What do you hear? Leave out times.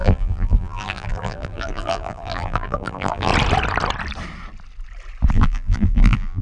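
Water sloshing and gurgling around an underwater camera, broken by irregular sharp clicks and knocks.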